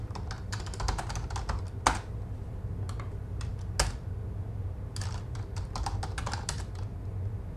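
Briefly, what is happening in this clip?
Typing on a computer keyboard in two bursts of quick keystrokes, with two louder single clicks between them, over a steady low hum.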